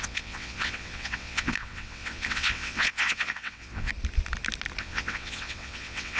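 Heavy rain, with raindrops striking the GoPro camera housing as many irregular sharp ticks over a low rumble.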